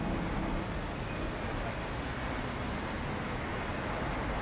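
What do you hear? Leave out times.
Street traffic.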